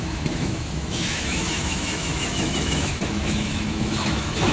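Cordless electric drill running steadily, driving the threaded column of a plastic adjustable pedestal to unscrew it. A harsher hiss joins about a second in.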